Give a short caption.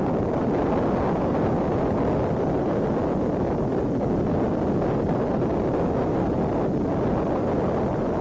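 Loud, steady rushing of wind buffeting the microphone of a camera moving up a road climb, mixed with rumble from the ride.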